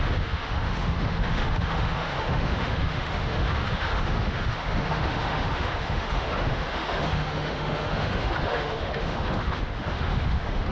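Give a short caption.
Wind buffeting the microphone over a steady rush of water along the hull of a Catalina Capri 22 sailboat under sail.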